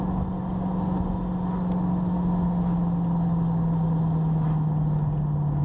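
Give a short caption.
TVR sports car's engine pulling steadily, heard from inside the cabin over tyre and road noise.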